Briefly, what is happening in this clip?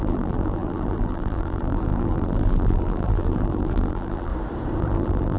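A car driving, heard from inside the cabin through a dash cam's microphone: a steady low rumble of engine and road noise, with a few faint clicks.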